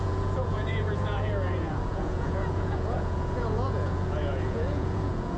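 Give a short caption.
Sherp amphibious ATV's diesel engine running continuously, its engine note rising and falling slightly as the speed changes.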